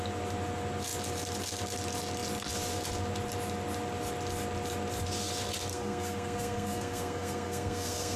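Graphite pencil scratching on paper in short, irregular strokes as it traces curved lines over graphite transfer paper, pressing the design through to the sheet beneath. A steady low hum runs underneath.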